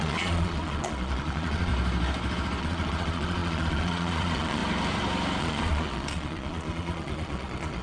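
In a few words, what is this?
motorcycle engine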